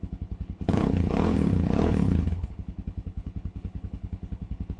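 Suzuki DR-Z400's single-cylinder four-stroke engine breathing through a Rocket Exhaust aftermarket slip-on muffler, idling with even exhaust pulses. It is revved briefly about a second in, then drops back to idle.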